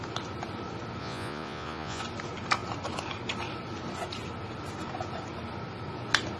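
Clear slime being pulled out of a plastic jar by hand, giving irregular small sticky clicks and pops, with a sharper pop about two and a half seconds in and another near the end.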